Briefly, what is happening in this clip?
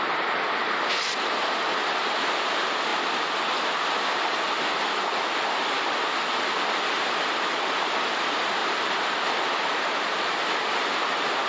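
Hailstorm: hail and heavy rain pelting the street and trees in a dense, steady rush that grows a little louder over the stretch.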